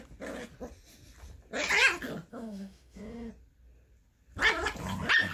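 Scottish terrier mother and her six-week-old puppy play-fighting, with short bouts of growling and barking. The loudest burst is about two seconds in, and there is a louder cluster near the end that has a high rising yip.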